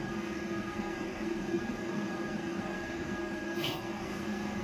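Steady hum of pump-room machinery, with a thin steady whine over it. A brief hiss-like noise comes about three and a half seconds in.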